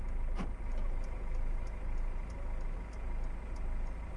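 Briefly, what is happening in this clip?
Engine of a stationary vehicle idling, heard from inside the cab as a steady low rumble.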